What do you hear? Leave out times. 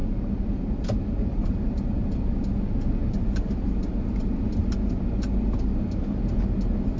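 Car driving along a road: a steady low rumble of engine and tyres, with scattered small clicks and knocks throughout.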